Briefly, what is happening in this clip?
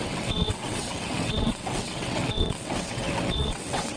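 Paper cup forming machine and double-wall cup sleeve machine running together: a steady mechanical clatter with a regular, quickly repeating production cycle.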